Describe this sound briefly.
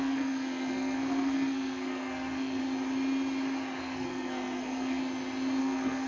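Electric mixer whisking thick double cream as it churns into butter, running with a steady hum that strains under the thickened cream.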